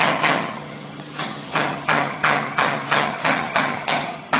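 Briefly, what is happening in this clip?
Hammering.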